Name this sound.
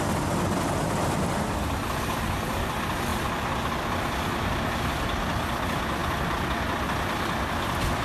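fire truck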